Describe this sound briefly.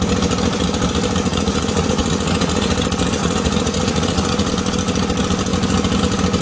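An engine running steadily at constant speed, a continuous drone that does not change in pitch or loudness.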